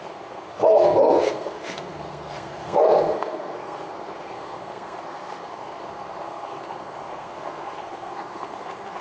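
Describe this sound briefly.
Great Pyrenees barking at a black bear it has chased up a tree.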